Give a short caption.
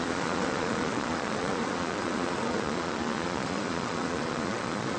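Tommy's Express automatic tunnel car wash running: big rotating brushes scrubbing a car and water spraying, over a steady machine hum.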